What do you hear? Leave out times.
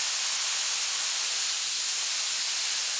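Touch-up spray gun on a compressed-air hose hissing steadily as it dusts a dry coat of epoxy primer, its air turned up so there is more air than paint.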